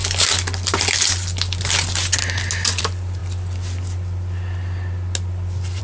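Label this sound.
card pack wrapper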